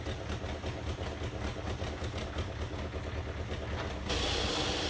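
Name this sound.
excavator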